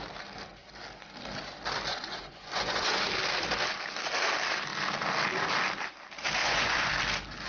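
Butter paper rustling and crinkling as it is rolled and pressed around a filled dough roll, faint at first, then a steady rustle from about two and a half seconds in and a louder crinkle near the end.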